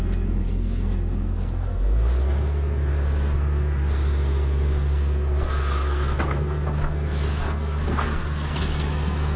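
Excavator's diesel engine running steadily, its revs stepping up about one and a half seconds in, with a few light knocks and scrapes over it.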